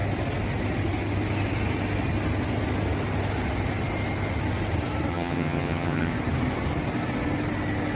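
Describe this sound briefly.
Steady low hum over an even rushing noise, the sound of a large indoor hall's ventilation running.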